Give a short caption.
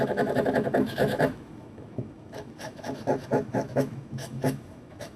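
A fine pointed tool scratching across watercolour paper.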